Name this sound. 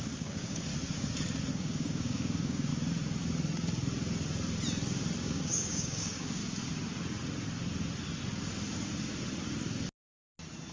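background noise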